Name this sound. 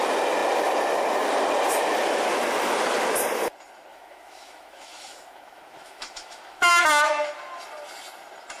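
train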